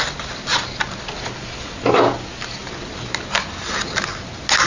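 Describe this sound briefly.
Small clicks, scrapes and rustles of thin card being handled as metal hair clips are slid onto a die-cut cardboard display card.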